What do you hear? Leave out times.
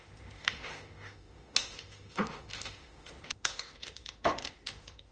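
Two spoons clinking and scraping against each other and tapping on a baking tray as soft cookie dough is scooped and dropped into rounds.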